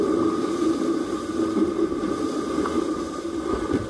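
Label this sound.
sailboat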